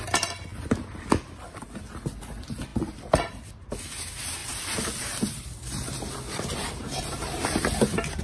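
A cardboard parcel being opened by hand: sharp clicks and knocks of the flaps and box being handled, with one loud crack about three seconds in, then bubble wrap rustling and crinkling as it is pulled out.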